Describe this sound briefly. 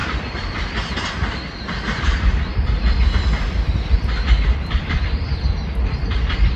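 A passing train dying away into the distance.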